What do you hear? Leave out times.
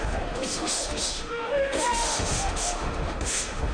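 Live ringside sound of a boxing bout: voices shouting from the crowd and corners over a steady hall murmur, with several sharp impacts of punches landing and feet on the ring canvas.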